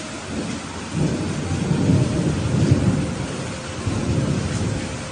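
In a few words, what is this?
thunderstorm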